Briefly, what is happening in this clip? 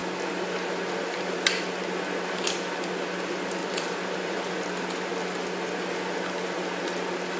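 Scattered small clicks and taps of a screwdriver working the terminal screws of an electrical plug.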